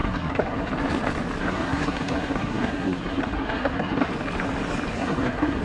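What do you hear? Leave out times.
Mountain bike rolling fast over a dirt singletrack: steady tyre and wind noise, with scattered rattles and knocks as the bike runs over bumps.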